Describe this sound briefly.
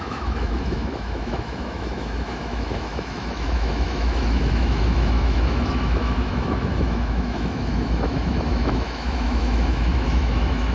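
BNSF diesel-electric locomotives pulling a freight train pass close by with a deep engine rumble.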